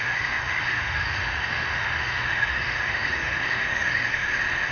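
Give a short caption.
ESU LokSound decoder in an N scale Alco C420 model locomotive playing a diesel engine sound through the model's small speaker as the locomotive runs.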